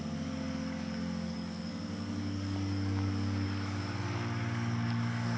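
Car engine running with its pitch shifting up and down a few times.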